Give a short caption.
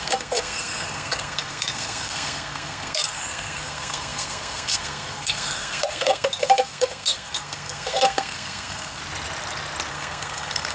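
Metal camping cookware from a Fire Maple cook set clinking and clattering as the nested pots, fry pan and utensils are handled, in irregular clusters of short ringing clinks over a steady low hum.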